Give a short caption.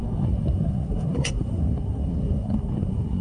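Steady low room hum with a handful of small, sharp clicks scattered through it.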